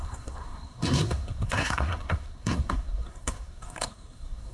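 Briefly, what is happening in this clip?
Skateboard wheels rolling on concrete.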